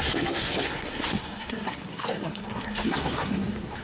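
Water splashing and sloshing in shallow creek water as a hooked fish thrashes at the bank while it is landed by hand without a net, a string of short irregular splashes.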